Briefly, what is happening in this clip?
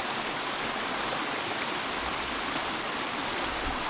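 Small creek waterfall pouring over logs and rocks, a steady rush of water.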